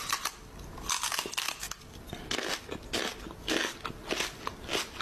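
A person's lips making rapid, repeated kissing smacks, a quick irregular string of short clicks.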